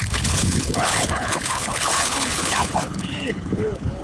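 People talking, the words not picked up by the transcript, with a crackling rustle over the first three seconds.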